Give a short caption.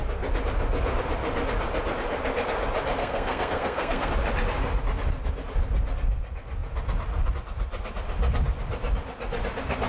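Steam locomotive hauling a train of coaches, its exhaust beats building as it draws near.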